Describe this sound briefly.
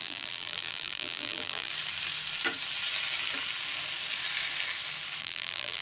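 Oil sizzling steadily around masala-coated fish shallow-frying in a flat pan.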